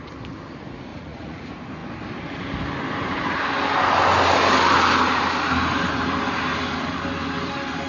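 City street traffic: a steady wash of car noise, with a vehicle passing close that swells to its loudest about four and a half seconds in and then fades back into the traffic.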